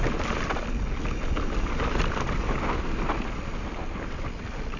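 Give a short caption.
Wind rushing over the action-camera microphone and the tyres of an electric mountain bike crunching over loose dirt and gravel, with many small clicks and rattles.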